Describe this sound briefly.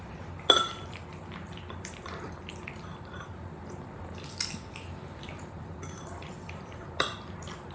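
A metal fork clinking against a ceramic bowl of mac and cheese while eating.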